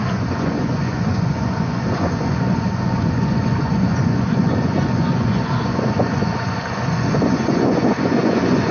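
Electric catamaran trash skimmer running on harbour water: steady churning water and wind noise, with a faint steady whine through the first half.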